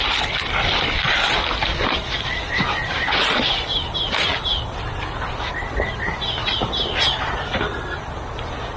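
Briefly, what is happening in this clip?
Scattered crackling, rustling and clicking of footsteps on wood-chip mulch and of a black plastic plant pot being handled and tipped to slide out a banana plant's root ball, over a faint steady low rumble.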